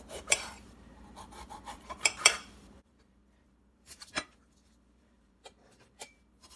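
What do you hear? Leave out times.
A serrated knife cutting bell peppers on a glass baking dish: a string of irregular, sharp taps and clicks of the blade and pepper pieces against the glass, with short pauses.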